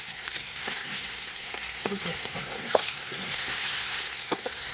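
Pork sizzling steadily on a hot flat griddle plate, with a few sharp clicks of metal tongs against the plate as the pieces are turned, the loudest about two and a half seconds in.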